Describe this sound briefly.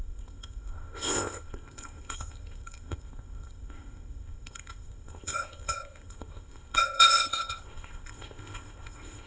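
Someone chewing and eating noodles with small mouth sounds and light clicks of a metal fork in a glass bowl.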